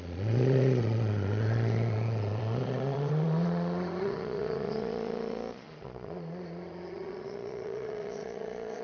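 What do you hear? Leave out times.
Koenigsegg Agera's twin-turbo V8 accelerating at full throttle.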